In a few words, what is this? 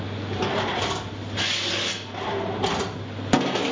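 spatula scraping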